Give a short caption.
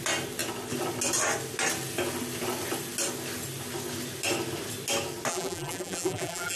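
A steel spoon stirring and scraping chopped tomatoes and onions frying in oil in a metal kadai: a steady sizzle, broken by irregular sharp scrapes and knocks of the spoon against the pan.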